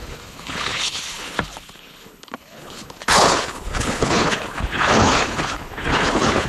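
Skis scraping and hissing through wind-packed snow in a run of quick turns, each turn a surge of noise, with air rushing over the microphone. It gets much louder about halfway through as the skiing speeds up.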